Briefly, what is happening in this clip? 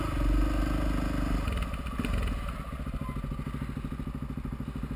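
Honda XR650R single-cylinder four-stroke dirt bike engine revving in repeated bursts of throttle.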